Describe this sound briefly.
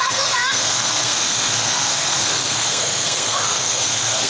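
Monsoon waterfall cascading over rock: a steady, unbroken rush of falling water.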